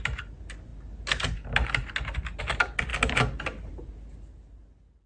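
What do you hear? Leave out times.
Typing on a computer keyboard: quick keystrokes in three short bursts, entering a short line of text.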